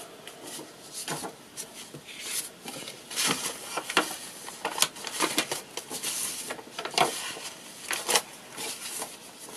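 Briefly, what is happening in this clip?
Loose sheets of paper handled by hand: pages rustling and sliding against one another as they are shuffled and stacked, with irregular soft taps and brushes against the table.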